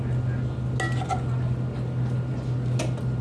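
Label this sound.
kitchen tongs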